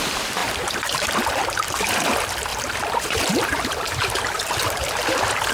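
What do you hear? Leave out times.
Campfire crackling and popping, with light rain pattering.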